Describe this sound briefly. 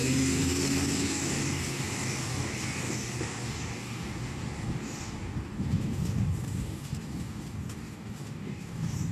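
A motor vehicle passing.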